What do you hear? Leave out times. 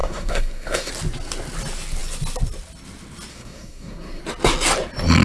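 Rustling and crinkling of a trading-card hobby box's wrapping and its foil card packs being handled and torn open, with scattered clicks and crackles.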